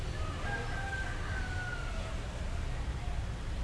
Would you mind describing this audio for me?
Soundscapes > Urban
Ambiência. Cidade, próximo ao Mirante, português, carros e motos, pessoas passando perto e conversando, pássaros, porta e alarme de carro, latidos de cachorro. Gravado no Porto do Padre, Novo Airão, Amazonas, Amazônia, Brasil. Gravação parte da Sonoteca Uirapuru. Em stereo, gravado com Zoom H6. // Sonoteca Uirapuru Ao utilizar o arquivo, fazer referência à Sonoteca Uirapuru Autora: Beatriz Filizola Ano: 2025 Apoio: UFF, CNPq. -- Ambience. Town, portuguese, car alarm and door being shut, motorcycles, people pass by, dog bark, close dialogue. Recorded at Porto do Padre, Novo Airão, Amazonas, Amazônia, Brazil. This recording is part of Sonoteca Uirapuru. Stereo, recorded with the Zoom H6. // Sonoteca Uirapuru When using this file, make sure to reference Sonoteca Uirapuru Author: Beatriz Filizola Year: 2025 This project is supported by UFF and CNPq.